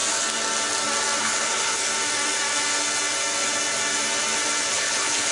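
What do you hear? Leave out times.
Robotic arc welding: the welding arc gives a steady buzzing hum with a hiss on top, unbroken throughout.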